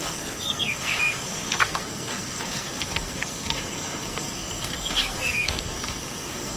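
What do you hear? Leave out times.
Honey badger sloshing and splashing in shallow floodwater as it forages, with scattered sharp snaps and knocks. Behind it runs a steady high-pitched trill of insects.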